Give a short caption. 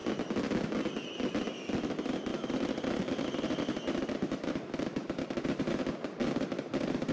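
Fireworks going off in a dense, unbroken barrage of crackles and bangs.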